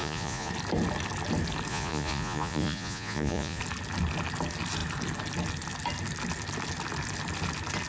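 Wooden spoon stirring chunks of potato and banana in tomato sauce in a metal pot, knocking against the pot now and then, over a steady wet hiss from the pot.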